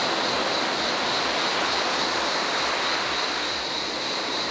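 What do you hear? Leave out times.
Small sea waves breaking and washing up a sandy, rocky shore: a steady rush of surf with slow swells in loudness.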